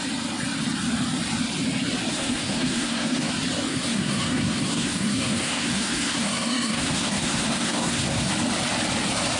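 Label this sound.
falling water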